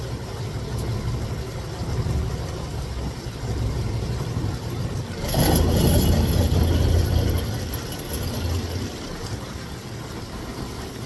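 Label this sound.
boat engine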